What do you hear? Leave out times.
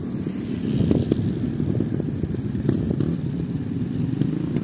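Several trials motorcycles' single-cylinder engines idling, with a few louder throttle blips along the way.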